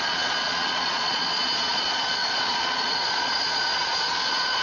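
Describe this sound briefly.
Rail-mounted rotary snow blower running and throwing snow: a steady rushing noise with a high whine on top that holds its pitch throughout.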